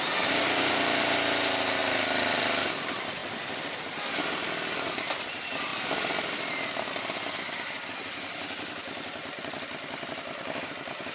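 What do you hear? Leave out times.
Ducati Hypermotard 939's 937 cc L-twin engine, breathing through an Akrapovic exhaust, running under way with wind noise.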